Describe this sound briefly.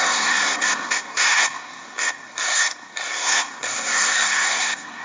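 Off-road motorcycle engine revving up and down as the bike rides a dirt track, with wind on the microphone. The sound cuts out briefly several times.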